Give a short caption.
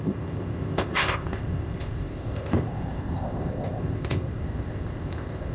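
Plastic food containers being handled on a stone countertop: a snap-on lid pulled off and tubs set down, giving a few sharp clicks and knocks.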